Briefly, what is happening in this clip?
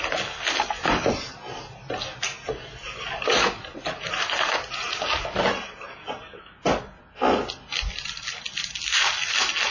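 A 2017 Certified football trading-card box torn open and its foil packs handled.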